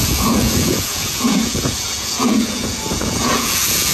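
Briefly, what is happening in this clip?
BR Standard Class 4MT two-cylinder 4-6-0 steam locomotive 75078 working hard up a steep gradient as it pulls away from the station.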